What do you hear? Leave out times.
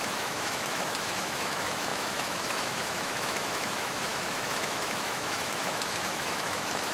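Steady rain falling on surfaces: an even, unbroken patter of drops that keeps the same level throughout.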